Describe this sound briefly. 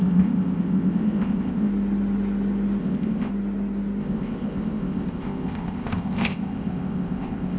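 A steady low hum over faint room noise.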